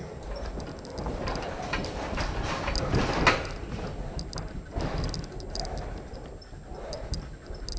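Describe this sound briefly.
Earthquake simulator room shaking.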